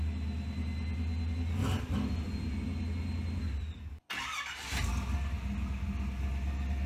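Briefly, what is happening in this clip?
Carbureted hot rod engine idling steadily while it is being tuned; the owner suspects the ignition timing is off.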